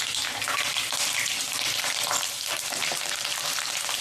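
Garlic cloves, dried red chillies and tempering seeds sizzling in hot oil in a pan, with steady hiss and many small crackles, as a spatula stirs them.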